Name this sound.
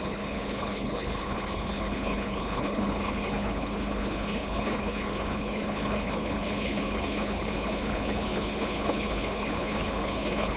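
sawmill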